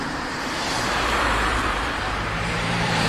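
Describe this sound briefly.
Road traffic: motor vehicle engines and tyres on the road.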